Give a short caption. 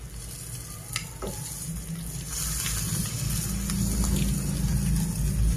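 Peanuts and egg frying in a pan with a faint sizzle, and a fork clicking against the pan a few times. Chickens cluck in the background.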